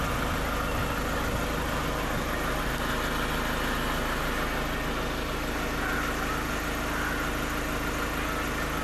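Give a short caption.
A vehicle engine idling steadily, an even low hum.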